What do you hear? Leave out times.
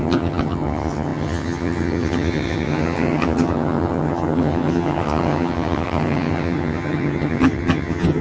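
Wind buffeting the microphone.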